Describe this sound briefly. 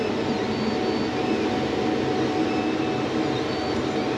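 MakerGear 3D printers running: a steady whir of fans, with the stepper motors whining up and down in pitch over and over as the print head moves back and forth.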